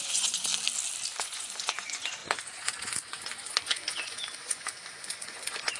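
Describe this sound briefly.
Rice patties coated in puffed-rice powder sizzling as they shallow-fry in oil in a metal wok, with frequent scrapes and clicks of a flat metal spatula turning them over.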